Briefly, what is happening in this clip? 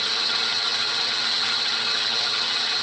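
Small electric grain grinder running steadily, grinding grain fed from a pot on top, with an even motor hum and a high whine.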